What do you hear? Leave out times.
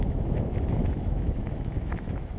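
Wind buffeting a helmet-mounted camera's microphone while a mountain bike rolls fast down a gravel track, with a steady low rumble from the tyres and occasional small clicks of grit and stones.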